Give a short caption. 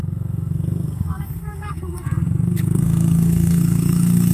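A Honda 50cc dirt bike's small single-cylinder four-stroke engine runs as it is ridden.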